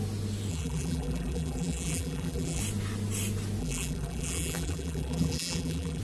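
Hands working a cardboard template against a fabric face mask, making a run of soft scratchy rubbing strokes, then one sharp snip of scissors about five seconds in. A steady low hum runs underneath.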